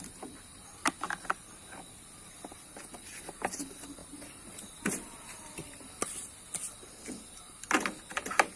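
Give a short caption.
Scattered light clicks, taps and plastic knocks from a plastic fuel bottle and the fuel tank of a Stihl MS 250 chainsaw being handled during refuelling, some in quick clusters. The engine is not running.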